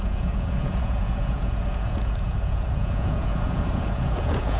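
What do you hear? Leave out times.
Steady low wind rumble over an action camera's microphone on a road bike moving at about 15 to 20 mph, mixed with the tyres rolling on rough asphalt.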